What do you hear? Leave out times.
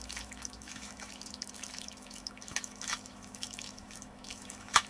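Close-miked eating of jjajang noodles in black bean sauce: wet slurps and mouth smacks in irregular short bursts.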